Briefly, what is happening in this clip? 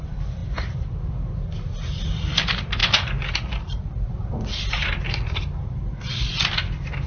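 Pages of a paperback book being turned by hand.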